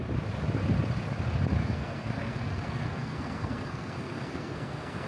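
Road traffic along a busy boulevard: motor vehicles, likely including larger trucks or buses, driving past with a continuous low rumble that is a little louder in the first couple of seconds.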